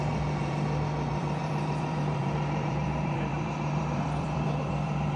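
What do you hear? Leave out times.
Steady diesel-truck engine drone from a radio-controlled Tamiya MAN truck's sound unit as the loaded model drives, over a continuous hubbub of voices.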